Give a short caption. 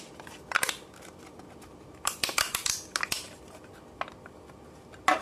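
Thin aluminium Singha beer cans squeezed by hand, their walls crinkling and popping in sharp crackly bursts, with short pauses between squeezes.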